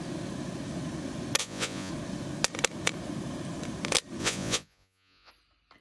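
Popcorn popping in a metal pan: a steady hiss broken by a run of sharp, irregular pops between about one and a half and four and a half seconds in. The sound cuts off abruptly about four and a half seconds in.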